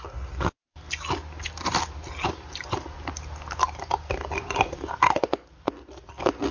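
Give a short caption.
A person biting and chewing chunks of white ice.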